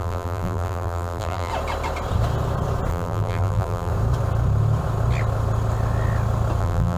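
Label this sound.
engine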